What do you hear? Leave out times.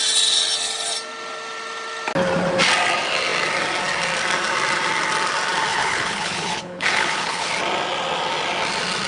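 Wooden boards knocking and clattering against each other and a table as they are handled, a series of separate sharp knocks.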